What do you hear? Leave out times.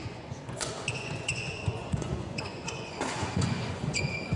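Indoor sports-hall sounds of badminton play on neighbouring courts: sharp, scattered hits and sneakers squeaking on the court floor in short high squeaks, echoing in the large hall.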